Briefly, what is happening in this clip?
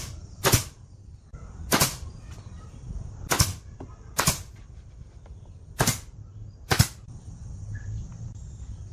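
Pneumatic brad nailer firing into pine, one sharp shot at a time at irregular intervals, some in quick pairs, about seventeen shots in all.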